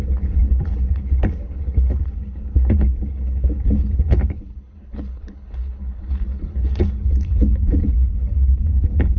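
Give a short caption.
Low wind rumble buffeting the microphone of a camera carried along a forest dirt path, dropping away briefly a few times, with irregular crunching footsteps and twig snaps underfoot.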